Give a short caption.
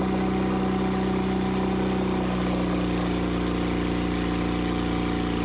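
Engine of a Timber Harvester bandsaw mill running steadily.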